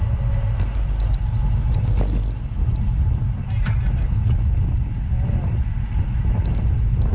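Continuous low rumble, steady in level, with a few faint clicks over it.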